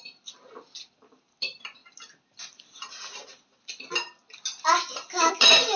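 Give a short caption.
Forks clinking and scraping against bowls in quick, scattered strokes as two children eat pasta as fast as they can.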